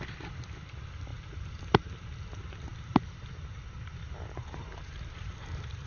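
Portable propane grill burning steadily with a low rumble and faint sizzle from burger patties on the grate, and two sharp pops a little over a second apart.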